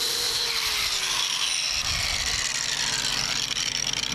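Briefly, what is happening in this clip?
Electric angle grinder cleaning paint and dirt off a steel plate and container corner to prepare it for welding. It runs in three stretches, winding down between them, and its whine wavers as the disc is pressed onto the steel.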